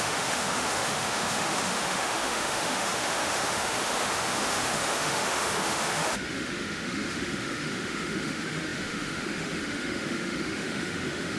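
Steady rain falling. About six seconds in, it turns duller and lower, with much less hiss, like rain heard from inside a room through a window.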